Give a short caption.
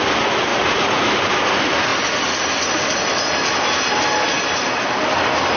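Sawmill band saw headrig cutting a large log on its carriage: steady loud machine noise.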